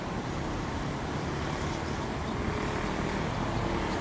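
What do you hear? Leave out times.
Freight train of covered wagons rolling along the track, with VR Class Dv12 diesel locomotives running at its head.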